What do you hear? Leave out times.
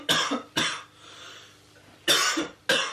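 A man coughing in a fit.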